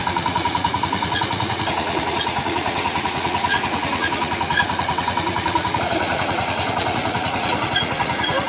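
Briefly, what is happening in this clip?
Single-cylinder diesel engine of a VST Shakti 130 DI power tiller running steadily with a rapid even beat while it drags the beam of a sugarcane crusher round in a circle.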